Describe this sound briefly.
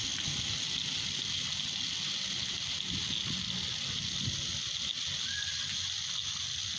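Small DC motor of a homemade model hand tractor running steadily, a continuous high whir with hiss as it drives the toy along.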